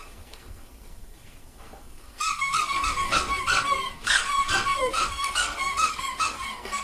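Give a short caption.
Squeaky plush dog toys squeezed by hand.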